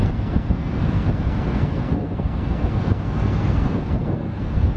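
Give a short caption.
Wind buffeting the microphone over the low, steady rumble of boat engines.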